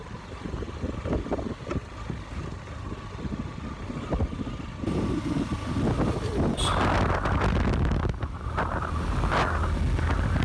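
Motorcycle riding along with its engine running, and wind buffeting the phone's microphone; the wind rush gets louder and gustier from about halfway through.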